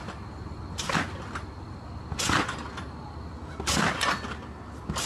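Repeated thumps of feet landing on a trampoline bed, one bounce about every one and a half seconds.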